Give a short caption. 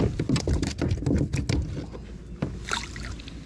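A freshly landed bass flopping on the plastic deck of a kayak.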